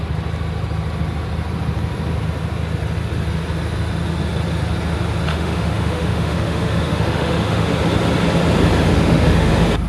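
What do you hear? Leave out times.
2001 Ford SVT Lightning's supercharged 5.4-litre V8 idling steadily.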